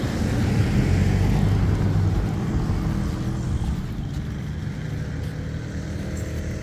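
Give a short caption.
A motor vehicle running close by.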